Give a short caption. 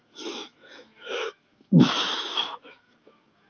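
A man breathing hard while straining through a set of biceps reps.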